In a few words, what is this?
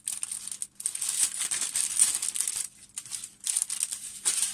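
plastic packaging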